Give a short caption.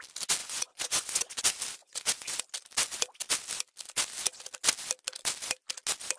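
Gravel and small rocks crunching and rattling as a PVC hand dredge and bare hands work material off the creek bedrock, in dense crackling runs broken by two short silent pauses.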